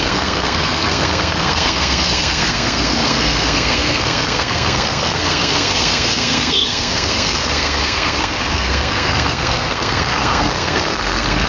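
Heavy rain falling steadily on a wet street, with cars driving past through the water, their engines and tyres audible under the rain. A low engine rumble grows louder near the end, and there is one short sharp click about halfway through.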